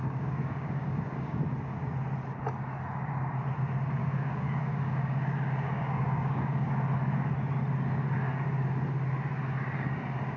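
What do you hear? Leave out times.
Diesel locomotive hauling a passenger train.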